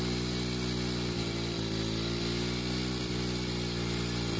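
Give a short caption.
Honda CD 70 motorcycle's small single-cylinder four-stroke engine running steadily under load, driving a tubewell water pump by belt, its speed wavering slightly a couple of times.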